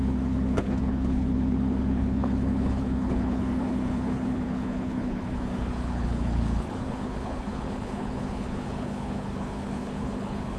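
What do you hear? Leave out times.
Car engine running with road noise, heard from inside the cabin of a moving car.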